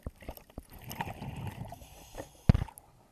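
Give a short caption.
Underwater sound of a scuba dive.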